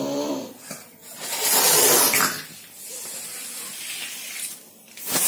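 Cat hissing twice, each hiss about a second long, after a low growl trails off at the start.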